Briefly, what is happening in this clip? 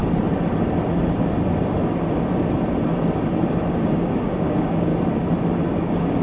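Steady low hum and rumble of a car heard from inside its cabin as it idles and creeps forward in a queue.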